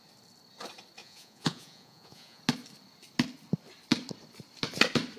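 A basketball being dribbled on hard ground. The bounces come about a second apart at first, then quicker and closer together in the last two seconds.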